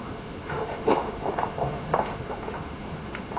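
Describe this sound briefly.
American Staffordshire terrier eating wet canned dog food from a steel bowl.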